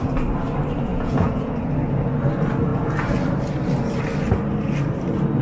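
Steady low running hum of a vehicle interior, with scattered light clicks and a sharp knock about four seconds in.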